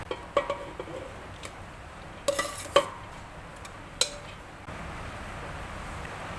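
Metal spoon clinking against a steel pot, a scattered series of light clinks with a short ring, the sharpest about three seconds in and another just after four seconds.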